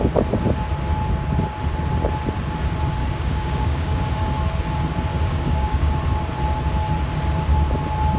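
Wind buffeting the microphone on an open ferry deck over the low rumble of the ship's engines, with a faint steady high whine.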